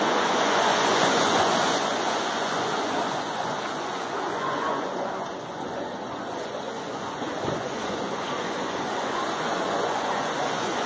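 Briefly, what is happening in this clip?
A steady rushing noise that swells and eases slowly.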